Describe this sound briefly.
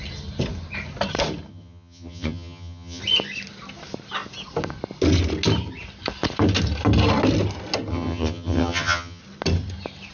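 Chickens clucking in a farmyard, among scattered knocks and rustles.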